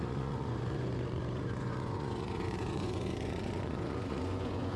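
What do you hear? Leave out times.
Several heavy touring motorcycles revving hard during burnouts, their engine notes climbing and falling over and over with the rear tyres spinning.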